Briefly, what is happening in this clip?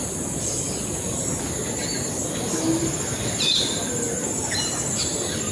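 Outdoor ambience: a steady, high-pitched insect chorus with scattered short bird chirps.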